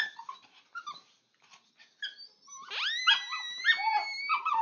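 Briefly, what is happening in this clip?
Beagle whining and yelping.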